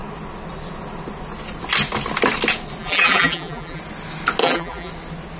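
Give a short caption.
Tiny metal lighter parts clicking and rattling in a clear plastic compartment box as they are picked through with tweezers.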